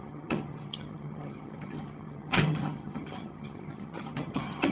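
Knocks and light clatter of a desktop motherboard being shifted against its metal chassis, three short knocks with the loudest about halfway through.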